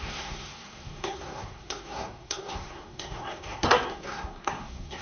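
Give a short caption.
Potatoes in spice masala sizzling in a metal kadai while a metal spatula stirs them.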